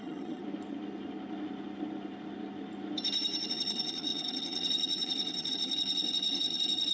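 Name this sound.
tool grinder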